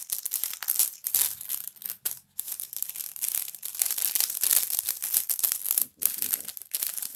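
Thin clear plastic wrapper crinkling and tearing as a disposable plastic spoon is unwrapped, a rapid continuous crackle with a couple of short pauses.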